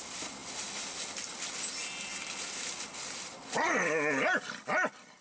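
A plastic carry-out bag rustling and crinkling for several seconds, then a man lets out a long yell with a wavering pitch and a short second cry after it.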